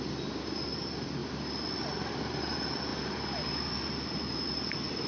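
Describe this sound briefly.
Outdoor ambience: a steady low rumble under a continuous high-pitched insect drone.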